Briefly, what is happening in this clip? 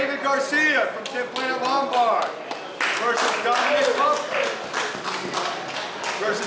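Men's voices talking and calling out.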